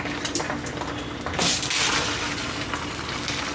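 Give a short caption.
Food frying in a hot pan.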